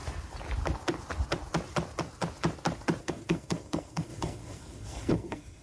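A faint run of quick, evenly spaced clicks, about four or five a second for some four seconds, then one louder click, from something small being worked by hand at a table.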